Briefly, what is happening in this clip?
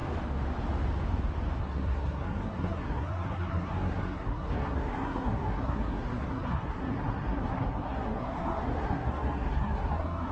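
City street traffic: cars passing on a road, with a steady low rumble of road noise.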